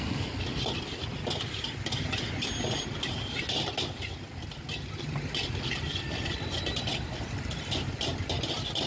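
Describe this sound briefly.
Metal spatula and ladle scraping and clanking against a steel wok as egg and rice are stir-fried, many quick clicks over a steady low rumble.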